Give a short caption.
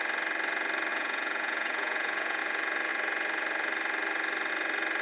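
Super 8 film projector running, a steady mechanical whirr and clatter from its motor and film transport.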